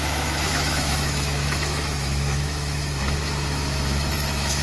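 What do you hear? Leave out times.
Bulldozer diesel engine running steadily under work.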